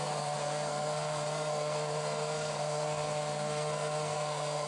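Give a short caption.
Lotus R31 Formula One car's Renault V8 engine idling at a steady pitch.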